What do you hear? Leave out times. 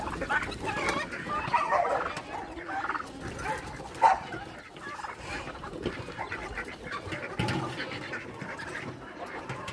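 A large flock of chickens clucking and squawking all at once, crowding in for feed, with roosters crowing now and then among the calls.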